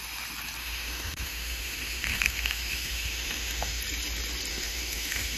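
Carbonated soda pouring in a thin stream into a glass over ice, fizzing with a faint, steady hiss.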